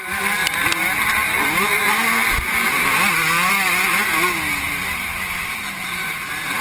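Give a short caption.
Vintage 125 cc two-stroke motocross bike racing, its engine revving up and falling back again and again through shifts and corners, heard from a helmet camera with heavy wind rush on the microphone.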